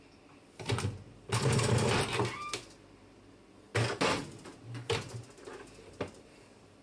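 Microwave oven door being unlatched, swung open and handled: a clatter of clicks and knocks, then two sharp clicks and a few lighter taps.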